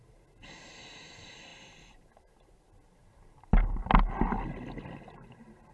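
Scuba diver breathing through a regulator underwater: a hissing inhalation about half a second in, then a loud burst of gurgling exhaled bubbles about three and a half seconds in.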